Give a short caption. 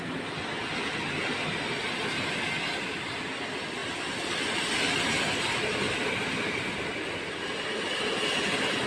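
PKP Intercity passenger coaches hauled by an EP07 electric locomotive rolling past along the platform: a steady running noise of wheels on rail that swells and eases in loudness as the coaches go by.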